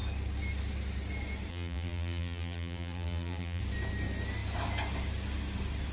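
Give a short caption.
Sugar mill's hydraulic cane tippler running with a steady, loud low hum and hiss as it tilts a loaded tractor trailer to tip out sugarcane. Short high chirps come and go over the machinery.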